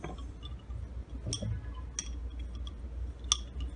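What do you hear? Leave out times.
Turned wooden lace bobbins clicking against one another in irregular quick clusters as pairs are crossed and twisted while working bobbin lace.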